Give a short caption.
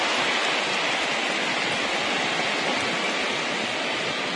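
Large arena crowd applauding, the applause slowly fading.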